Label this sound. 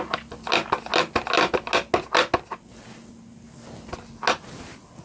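stamp block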